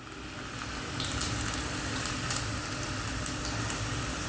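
Chopped garlic and cumin seeds frying in hot ghee in a small kadhai: a steady sizzle with scattered pops and crackles as the garlic browns. The sizzle grows a little louder over the first second or two.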